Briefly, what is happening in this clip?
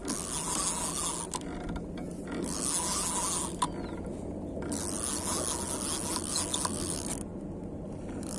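Spinning fishing reel being cranked by hand.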